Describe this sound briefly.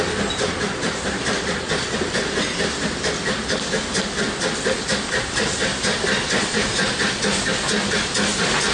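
Henschel steam tank locomotive working past with a passenger coach: a steady rhythm of exhaust chuffs that grows louder as it approaches.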